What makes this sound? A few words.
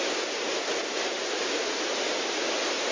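static noise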